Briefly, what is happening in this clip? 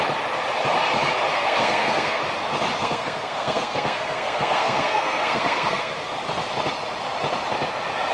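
Container wagons of a JR Freight train rolling past, their wheels clattering steadily over the rails.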